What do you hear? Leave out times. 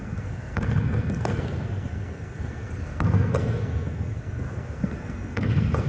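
Basketball bounce passes on a hardwood gym floor.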